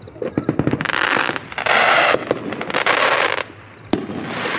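Red Apple Bonsai 40-shot fireworks cake firing: a quick run of launch thumps in the first second, then several bursts with long hissing trails, broken by sharp cracks around the middle and just after four seconds.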